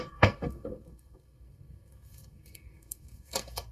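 Tarot cards being shuffled by hand: a quick run of card slaps that tapers off within the first second, then quiet, then a couple of card snaps shortly before the end as cards are drawn from the deck.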